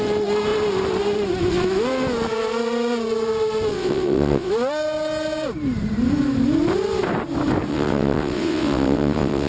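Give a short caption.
ZMR 250 quadcopter's brushless motors (DYS BE1806 2300KV) spinning Gemfan 5040 props in flight: a loud, steady whine whose pitch wavers up and down with the throttle.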